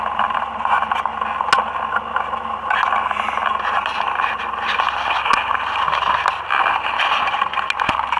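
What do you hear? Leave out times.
A boat's motor running steadily under way, with scattered clicks and rattles throughout.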